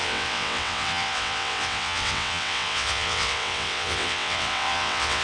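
H0-scale model train running along the track: a steady electric motor hum with the wheels clicking lightly over the rails, a run of clicks about halfway through.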